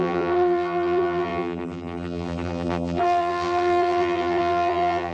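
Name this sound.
train horn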